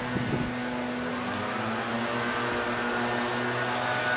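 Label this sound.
hum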